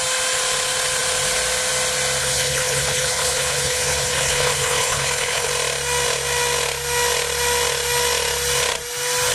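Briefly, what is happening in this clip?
Home-built CNC router cutting plywood: the router motor's steady high whine as the bit carves, with the low hum of the axis stepper motors starting and stopping in stretches as the gantry moves. The builder says the machine shudders a fair amount, which he puts down to the weak mount holding the router.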